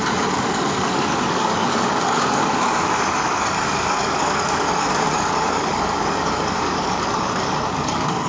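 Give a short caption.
Tractor engine running under load as its front-mounted reaper cuts standing sorghum stalks.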